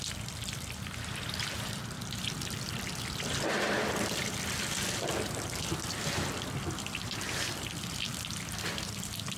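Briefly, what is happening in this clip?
Water from a garden hose trickling and dripping off a wet miniature horse onto paving stones during its bath, over a low steady hum.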